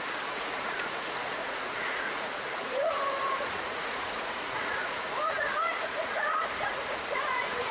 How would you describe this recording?
On the bridge over the Lososinka river. You can hear the water gurgling, children talking and shouting, someone passes by, at the end you can hear the voices of adults, then a man shakes the snow from children's sledges.